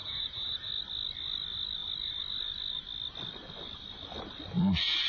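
Steady, high-pitched, evenly pulsing chorus of calling frogs, with one short, louder, low croak about four and a half seconds in.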